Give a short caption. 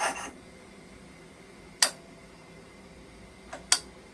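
Air-cooled VW Beetle flat-four with a stainless rear exhaust box running on a test rig.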